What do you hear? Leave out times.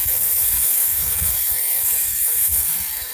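CNC router spindle running at high speed with its bit milling through a plastic sheet: a loud, steady hiss and whine of the cutter chewing plastic.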